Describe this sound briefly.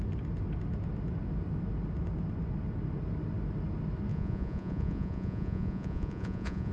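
Cabin noise of an Airbus A220 on its takeoff run and initial climb: the Pratt & Whitney PW1500G geared turbofans at takeoff thrust. A loud, steady rumble with a faint steady whine over it.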